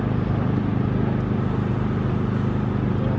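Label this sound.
diesel engine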